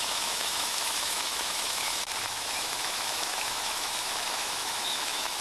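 Smashed plantain slices shallow-frying in hot oil in a skillet: a steady sizzle with dense crackling.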